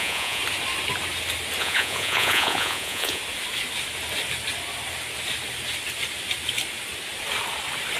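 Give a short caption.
Clothes being hand-washed in a plastic basin of water: wet fabric sloshing, splashing and being rubbed.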